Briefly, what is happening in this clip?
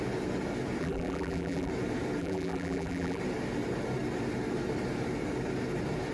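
Steady background room noise: a low, even hum with hiss that holds at one level throughout, with no distinct knocks or clatter from the food being handled.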